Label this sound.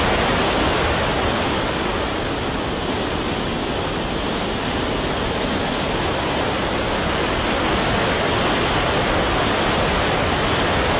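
RC jet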